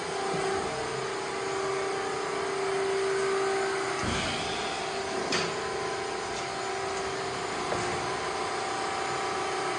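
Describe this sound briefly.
U.S. Industrial Machinery US 1350 CNC hydraulic shear running, its hydraulic pump giving a steady hum with a tone.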